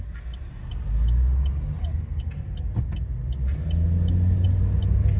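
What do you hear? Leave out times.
Car driving on the road, heard from inside the cabin: a steady low road and engine rumble that swells a couple of times, with a regular light ticking over it.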